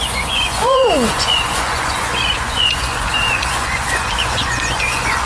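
Small birds chirping in the background, many short high chirps scattered throughout, with one short rising-and-falling pitched call about half a second in.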